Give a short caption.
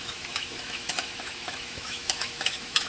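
Shrimp frying in oil in a hot pan and being stirred with a metal spatula: a low sizzle under frequent irregular sharp crackles and pops.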